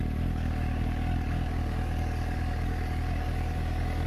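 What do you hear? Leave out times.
Suzuki GSX-S750's inline-four engine idling steadily.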